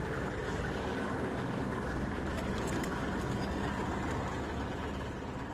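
A fishing boat's engine running steadily under wind and sea noise, with a couple of faint clicks about two and a half seconds in. It fades away near the end.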